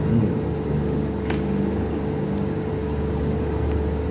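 A steady low mechanical hum with a constant tone running through it, and one faint click about one and a half seconds in.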